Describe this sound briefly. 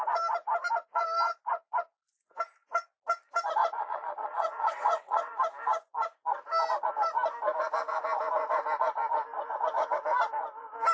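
Geese honking.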